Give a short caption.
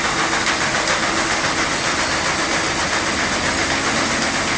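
Electrolux commercial front-loading washing machines running: a steady mechanical hum with an even rushing noise over it.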